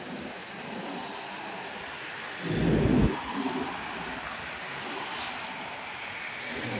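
Cars and SUVs in a convoy driving past, a steady road noise with a brief, louder low rumble about two seconds in.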